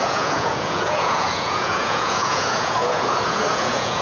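Several electric 1:10 off-road RC buggies racing, their motors whining high in pitch, rising and falling as they speed up and slow down. A single sharp knock is heard about halfway through.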